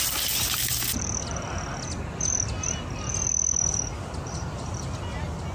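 Water trickling and splashing from a small rock-ledge waterfall into a pond, cut off abruptly about half a second in. After it comes open-air garden ambience: short high-pitched chirps, one held longer in the middle, over a steady low rumble.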